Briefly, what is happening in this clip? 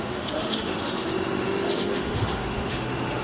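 Outdoor meadow ambience: insects chirping in many short, high ticks, a few small bird chirps, and a faint, low, steady hum underneath.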